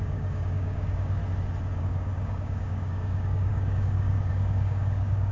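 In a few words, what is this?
truck engine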